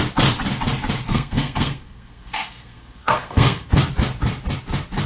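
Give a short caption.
Chef's knife chopping fresh parsley on a wooden cutting board.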